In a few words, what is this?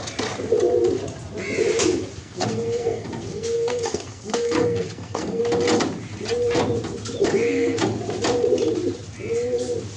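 pigeon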